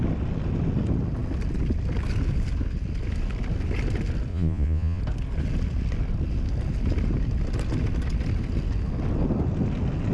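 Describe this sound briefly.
Wind buffeting an action camera's microphone on a fast mountain bike descent, with the tyres rolling over a dirt trail and the bike clattering over bumps throughout.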